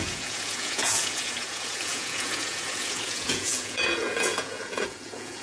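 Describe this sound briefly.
Raw chicken pieces sizzling in hot oil and spice masala in a frying pan, a steady hiss. A wooden spatula knocks and scrapes against the pan several times as the pieces are stirred.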